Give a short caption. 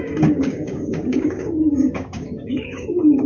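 Domestic pigeons cooing over and over in low, bobbing calls, with a few sharp knocks as a bird is lifted out of a wooden loft box.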